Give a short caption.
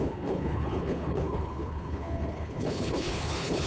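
Economy-class passenger train coaches rolling past, wheels clacking over rail joints over a steady rushing hiss.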